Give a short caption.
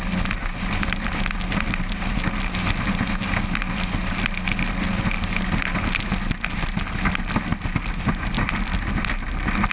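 A 200 hp outboard motor on a 6 m RIB running steadily at cruising speed, a constant low drone, mixed with the rush of wind and water against the hull and the microphone.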